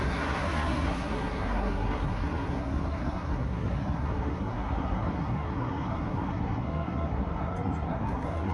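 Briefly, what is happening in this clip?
Two-car Tatra T3 tram running along street tracks: a steady rumble of wheels and motors mixed with road noise.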